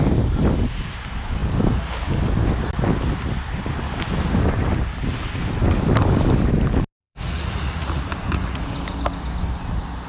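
Wind buffeting the microphone in uneven gusts, heaviest in the low end, cutting out abruptly for a moment about six and a half seconds in and coming back steadier and a little quieter.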